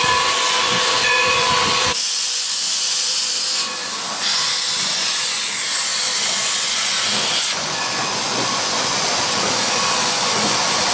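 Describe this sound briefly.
Steam locomotive hissing steam, with a thin steady whistling tone over the hiss.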